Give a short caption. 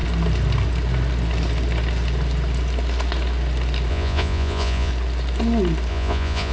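Squid and pork sizzling on an electric grill pan, with metal tongs clicking against the pan now and then.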